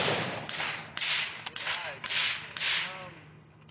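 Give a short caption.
Rifle gunshots: about eleven sharp shots at irregular intervals and of varying loudness.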